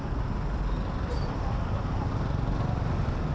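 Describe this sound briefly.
Steady din of street traffic, with indistinct voices mixed in.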